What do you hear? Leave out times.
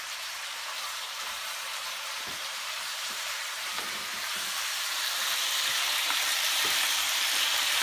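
Liver and onion rings sizzling in hot oil in a frying pan while being stirred with a wooden spatula.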